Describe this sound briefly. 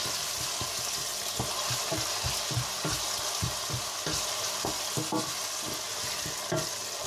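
Chopped onions sizzling in hot oil in a stainless steel pot.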